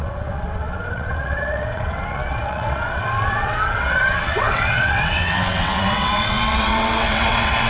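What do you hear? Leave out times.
Align T-Rex 550E Pro DFC electric RC helicopter spooling up.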